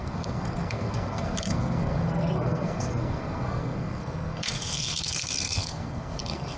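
Two die-cast toy cars let go from the gate with a click and rolling down a plastic drag-race track, a rattling rush lasting about a second. A short clatter follows a second or so later.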